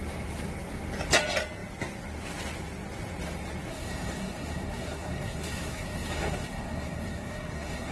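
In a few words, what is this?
mixing bowl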